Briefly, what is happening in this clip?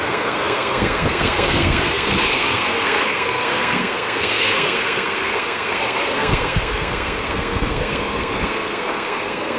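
Handheld hair dryer running steadily at full blow, its airflow buffeting now and then as it is moved around the head.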